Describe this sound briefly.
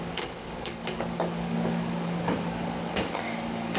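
Footsteps going down stairs and onto a tile floor: about a dozen light, irregular knocks and clicks over a steady low hum.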